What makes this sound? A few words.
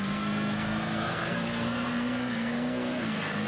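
truck engine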